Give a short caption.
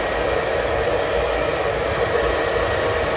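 Hand-held electric air blower running steadily, blowing wet acrylic paint outward across a canvas in a Dutch pour: an even rush of air with a constant motor whine.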